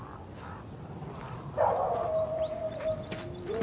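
Dogs howling faintly: one long held note, then a second, lower one that slides up slightly and runs on.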